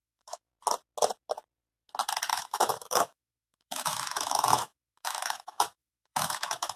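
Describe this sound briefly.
A thin stick scraped and tapped across the textured materials of a sound collage.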